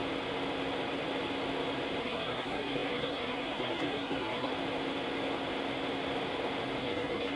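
Steady cabin noise inside a jet airliner taxiing: an even hum from the engines and cabin air with two steady low tones running through it. Two faint clicks, one about halfway through and one near the end.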